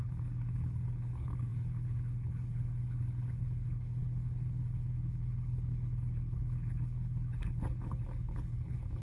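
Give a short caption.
A wakeboard tow boat's engine running steadily at towing speed, a loud low drone, with rushing water and wind over it and a few short knocks.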